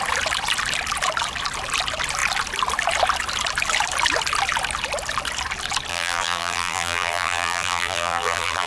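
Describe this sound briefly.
A small trickle of water falling from a rock ledge into a shallow pool, splashing steadily.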